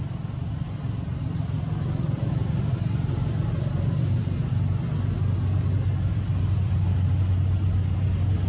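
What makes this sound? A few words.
engine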